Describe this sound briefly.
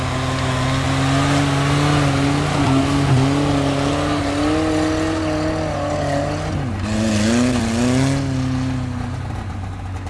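Small Suzuki 4x4's engine revving under load as it drives through snow and climbs a steep bank.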